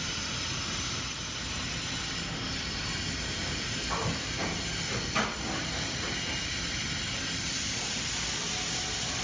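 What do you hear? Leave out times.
Fryer MC-45 CNC vertical machining center running a cut with coolant: a steady hiss of spray and cutting noise.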